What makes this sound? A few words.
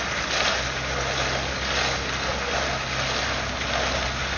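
model boat motor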